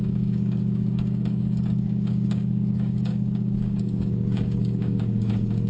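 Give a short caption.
Tow vehicle's engine droning steadily as a trailered boat is pulled up a launch ramp, heard from aboard the boat, with frequent small clicks and rattles from the boat shaking on its trailer.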